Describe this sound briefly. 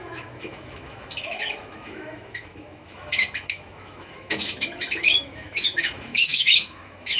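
Caged small parrots chirping and screeching in many short, shrill calls, coming in clusters with brief quieter gaps between.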